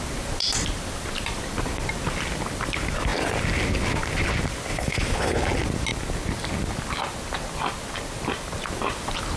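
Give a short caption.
Close-up chewing and crunching of crispy fried trout, fins and skin included, with many small irregular crackles and clicks.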